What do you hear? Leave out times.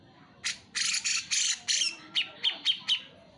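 Grey-cheeked bulbul (cucak jenggot) calling: a run of harsh, scratchy chatter.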